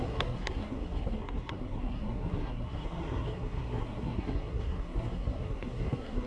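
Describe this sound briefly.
Riding noise from a Suzuki AX 100, a small two-stroke single-cylinder motorcycle: steady wind rush over the microphone with the engine running underneath at a constant pace. A few short ticks come through now and then.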